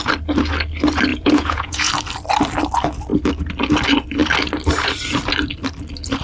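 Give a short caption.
Close-miked chewing of spicy seafood ramyeon, noodles and seafood wrapped in green-onion kimchi.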